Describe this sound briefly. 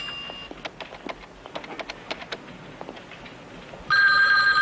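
A payphone being handled and dialled, with a scatter of clicks and a few short tones.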